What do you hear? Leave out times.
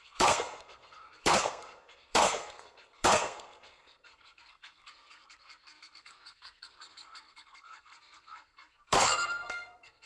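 Semi-automatic pistol shots at steel targets.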